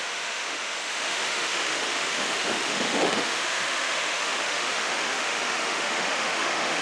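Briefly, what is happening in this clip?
Steady rushing of a whitewater river far below, mixed with wind blowing across the microphone.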